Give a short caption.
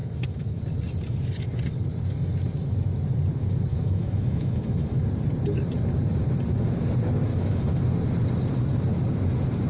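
Car driving down a mountain road, heard from inside the cabin: a low, steady engine and road rumble under a steady, high-pitched chorus of insects from outside.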